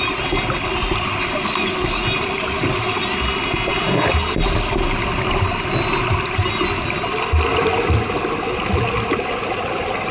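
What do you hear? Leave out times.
Underwater pool noise: a steady water hiss with scattered small knocks as a butterfly swimmer approaches.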